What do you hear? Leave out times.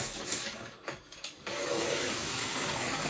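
Clear polythene wrapping on a boxed washing machine being cut and pulled off by hand. Stretches of steady scraping noise.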